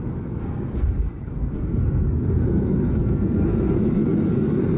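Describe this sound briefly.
Jet airliner cabin noise while the plane rolls on the ground.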